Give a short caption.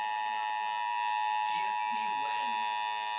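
Emergency Alert System broadcast over FM radio. It opens with two buzzy SAME header data bursts.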